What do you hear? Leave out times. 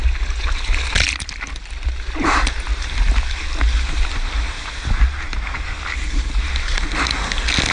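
Water splashing and sloshing over the nose of a surfboard moving through small waves, heard close up from a camera mounted on the board. A steady low rumble runs underneath.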